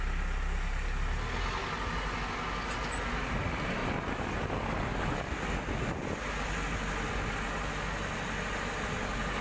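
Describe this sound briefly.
Terex TLB 740S backhoe loader's diesel engine running, heard from inside the cab as the machine moves. It grows louder.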